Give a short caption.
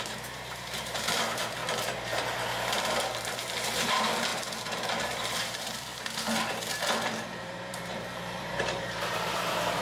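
Blue Diamond extreme-duty excavator brush cutter, driven by a piston motor, chopping through grass and brush. A dense, constant crackle of shredded material sits over a steady machine hum.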